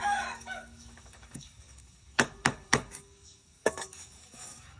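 Several sharp knocks on a hard surface, spaced irregularly, three of them close together in the middle, with a brief pitched call or voice in the first second.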